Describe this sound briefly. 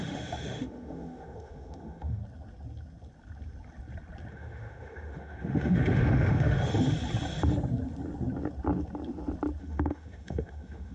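Scuba diver's exhaled breath bubbling out of a regulator underwater.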